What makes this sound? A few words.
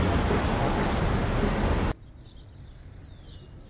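street traffic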